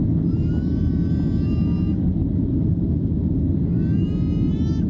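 Cabin noise of a Boeing 737-800 climbing after takeoff, heard from a seat over the wing: a steady low rumble of its CFM56-7B jet engines and the air rushing past the fuselage.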